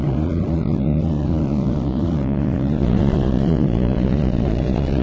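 Twin engines of a Sea Ray 400 Sundancer cruiser running at speed, a steady low drone under the rush of water and spray churning along the hull, a little louder past the middle.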